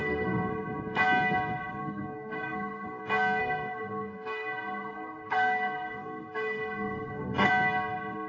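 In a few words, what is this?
church bell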